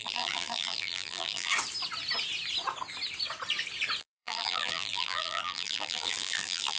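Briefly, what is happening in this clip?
A flock of chickens feeding: chicks peeping and hens clucking in a continuous high-pitched chatter, with a few louder calls.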